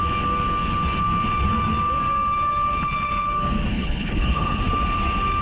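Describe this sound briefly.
Narrow-gauge steam train's coaches rolling past, with a steady rumble of wheels on rail.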